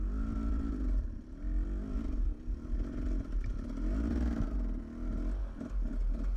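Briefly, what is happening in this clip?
Dirt bike engine revved in repeated bursts, its pitch rising and falling over and over above a steady low rumble, as the bike sits tipped over and stuck on a steep hill climb.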